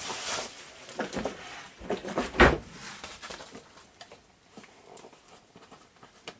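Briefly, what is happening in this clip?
Irregular knocks, clinks and rustles of kitchen things being handled.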